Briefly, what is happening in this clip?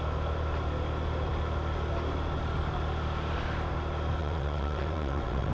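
Steady car engine and road noise from a vehicle being driven, a constant low rumble with even hiss above it.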